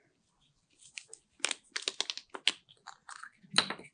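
Plastic water bottle handled near a podium microphone: a run of sharp crinkles and clicks, the loudest just before the end.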